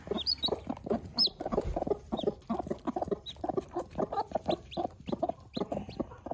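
Mother hen clucking in a quick, steady run of short low clucks, about four a second, with a chick's high peeps over it. The loudest peep comes about one and a half seconds in.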